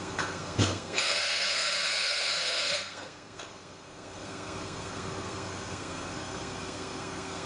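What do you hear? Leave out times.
Smart SM1565 CNC vertical machining center running.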